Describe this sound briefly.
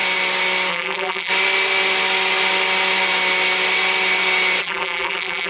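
Countertop blender motor running steadily as it blends a fruit-and-milk smoothie.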